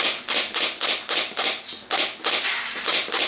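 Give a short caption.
Pneumatic brad nailer firing in quick succession, a sharp crack with each nail it drives through the pine pallet slats into the plywood backing.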